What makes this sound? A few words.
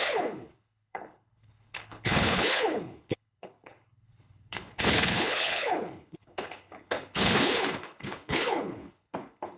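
air wrench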